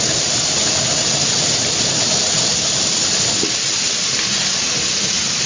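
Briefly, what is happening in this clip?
Two live-steam gauge 1 Aster BR 86 tank locomotives running together, their steam hissing over the rumble of the wheels on the track.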